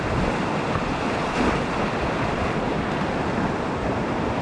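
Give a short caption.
Whitewater rapids rushing around a kayak, heard close up from the boat, a loud steady noise of churning water.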